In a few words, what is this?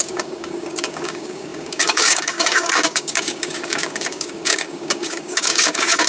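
plastic parts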